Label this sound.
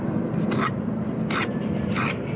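knife scraping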